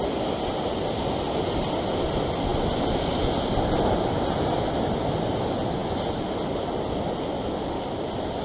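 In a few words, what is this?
ocean waves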